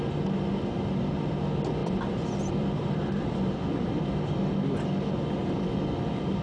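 Steady cabin hum of an Airbus A320 on the ground before take-off: engines and air conditioning running, with several steady low tones. A few faint clicks come about one and a half seconds in.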